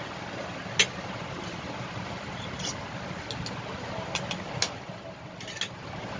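An egg tapped and cracked against the rim of a stainless steel bowl: a sharp click about a second in, then several lighter clicks and taps a few seconds later. A steady low hum runs underneath.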